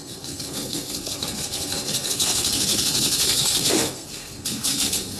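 Seasoned flour being sifted through a fine mesh sieve worked by hand: a faint, quick, even rustle that builds slightly and stops about four seconds in.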